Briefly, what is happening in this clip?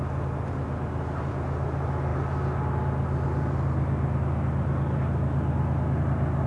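Diesel engines of a lash-up of Union Pacific GE ES44AC (C45ACCTE) freight locomotives running as a steady low drone that slowly grows louder as the train approaches.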